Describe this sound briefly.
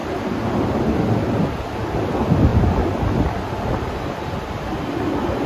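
Rumbling railway-station platform noise around a stationary E233 series electric train.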